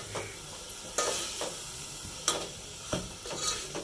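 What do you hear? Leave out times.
Steel ladle stirring and scraping in a steel cooking pot with irregular clicks, while tomatoes, green chillies and spice masala sizzle as they fry with browned onion.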